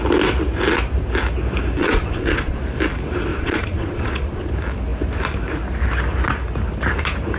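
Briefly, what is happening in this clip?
A person biting and chewing chunks of cornstarch close to the microphone: irregular crisp crunches, some much louder than others, scattered throughout.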